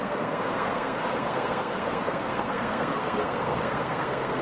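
Shallow stream rushing over rocks: a steady, even rush of flowing water.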